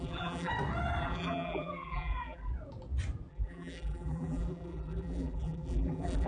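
A rooster crows once, a call of about two seconds that drops in pitch at its end, followed later by a few sharp knocks.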